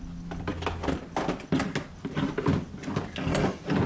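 Hard plastic knocking and clicking as the parts of a lawn mower grass catcher are pressed and fitted together, a handful of sharp separate knocks.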